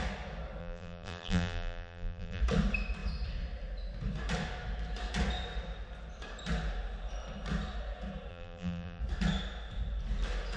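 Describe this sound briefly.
Squash rally: the ball cracking off rackets and the court walls in an irregular string of sharp hits, mixed with short high squeaks of shoes on the wooden floor.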